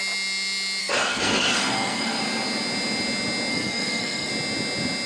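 Truck engine idling, heard from inside the cab: a steady hum with constant high whining tones, joined about a second in by a sudden, louder steady rush.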